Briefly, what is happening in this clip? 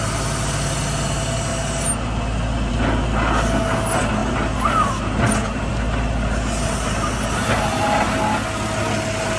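Skid steer engine running steadily under load while the loader works its bucket, with a whine that comes and goes.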